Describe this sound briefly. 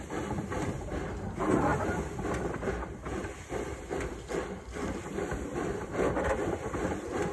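1935 Henschel narrow-gauge, coal-fired steam tank engine running slowly on its track: exhaust chuffing and steam hissing from the cylinder drain cocks, with a pulsing, uneven loudness.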